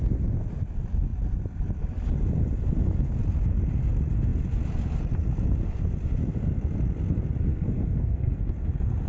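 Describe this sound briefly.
Farm tractor engine running as it works across the beach sand, a steady low rumble mixed with wind buffeting the microphone.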